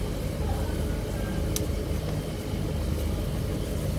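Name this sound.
rumble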